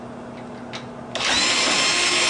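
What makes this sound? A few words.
cordless drill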